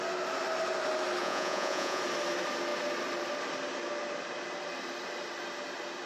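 ÖBB Railjet train rolling past along the platform: steady rolling noise of the coaches with a whine that slowly falls in pitch, loudest a second or two in and easing off toward the end.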